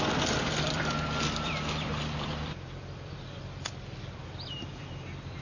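Noisy outdoor sound with a low hum stops abruptly a little under three seconds in, leaving quieter ambience with a few scattered bird chirps. About a second after the cut comes a single sharp click: a golf club striking the ball on a short chip shot.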